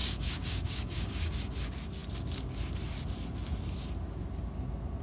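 Paper towel rubbed briskly back and forth along a vintage TV cable's jacket, scrubbing sticky old grime off it, in quick strokes about four or five a second that stop about three and a half seconds in.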